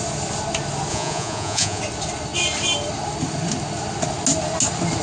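Sharp plastic clicks as a smartphone's snap-on back cover is worked loose by hand: one about one and a half seconds in and two close together near the end. A steady low hum sits under them.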